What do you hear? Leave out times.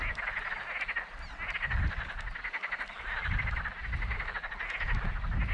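Frogs croaking in chorus: rapid pulsed calls in several overlapping bouts, over a low rumble.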